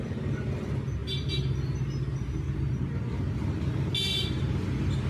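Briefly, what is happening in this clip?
Road traffic: a steady low engine rumble.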